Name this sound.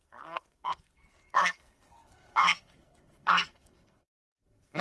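goose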